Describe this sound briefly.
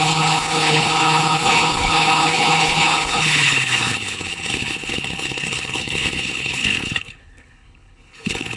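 Komatsu Zenoah 23cc two-stroke brush cutter engine being pull-started. A few short pulls come before it catches.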